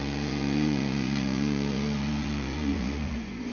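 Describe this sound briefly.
Engine of a compact wheeled mini loader running steadily under the operator as it drives and works its front bucket, the engine note shifting several times in pitch.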